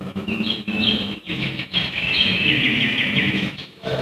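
Small birds chirping, a busy run of short high calls over a faint low hum.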